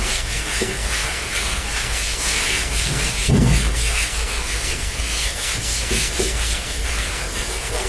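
A chalkboard being wiped clean with a duster: a faint, continuous scrubbing rub of repeated strokes across the board, with one dull thump about three seconds in.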